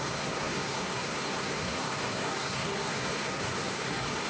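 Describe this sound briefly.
Vacuum lifter's motor and vacuum pump running steadily, holding suction on a 1-inch steel street plate.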